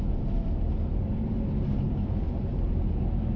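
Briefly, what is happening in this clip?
Steady low rumble of a moving bus's engine and road noise, heard from inside the passenger cabin, swelling and easing slightly with the traffic.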